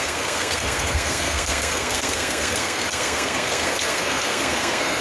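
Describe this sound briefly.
Steady heavy rain falling on a garden and wet paving, with many close drops ticking against the constant hiss.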